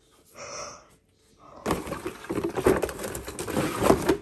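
Close handling noise: a sheet of arabesque backsplash tile rubbed and scraped right by the microphone, a scratchy rustle with small clicks lasting about two and a half seconds, starting about two seconds in. A short soft hiss, like a breath, comes just before.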